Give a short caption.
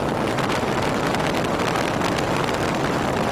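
Harley-Davidson V-twin motorcycle cruising at a steady speed, the engine running under a constant rush of wind on the microphone.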